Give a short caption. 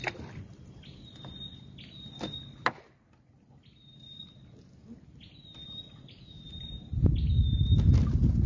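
Outdoor ambience on open water.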